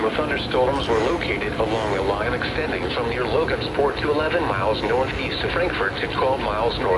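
Speech only: a voice over a radio reading out a severe thunderstorm warning.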